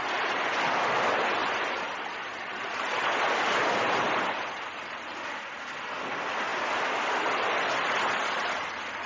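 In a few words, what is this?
waves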